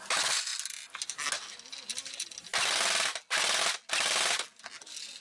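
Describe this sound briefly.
Airsoft rifle firing on full auto, a fast rattling burst.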